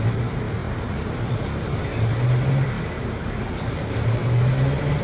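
Distant airliner jet engines running at taxi power: a steady noise with low rumbling swells, about two seconds in and again later on.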